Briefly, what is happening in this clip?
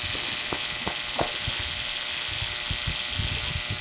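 Turbojet ignition system's spark plugs arcing continuously, a steady buzzing hiss.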